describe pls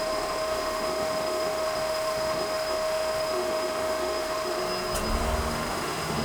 Sound effects > Objects / House appliances
MACHAppl-Blue Snowball Microphone Vacuum Cleaner, On, Running, Vacuuming, Off Nicholas Judy TDC
A vacuum cleaner turns on, running, vacuuming and turns off.
Blue-brand, Blue-Snowball, run, turn-off, turn-on, vacuum